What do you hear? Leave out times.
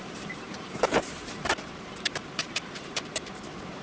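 A rectangular-bladed Japanese vegetable knife cutting carrot into sticks on a plastic cutting board: irregular sharp knocks as the blade meets the board.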